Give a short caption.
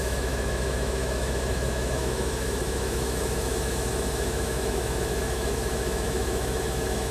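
Airbrush spraying thinned primer: a steady hiss of compressed air over a steady low hum.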